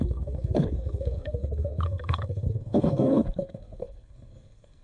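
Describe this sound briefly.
Muffled underwater rumble and rushing picked up by a camera in its housing as a freediver hand-pulls along a descent line.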